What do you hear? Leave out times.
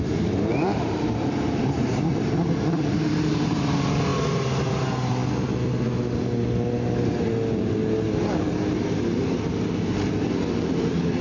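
Several sport motorcycles revving hard during stunt riding, their engine notes rising and falling without a break as the riders throttle through wheelies and stoppies.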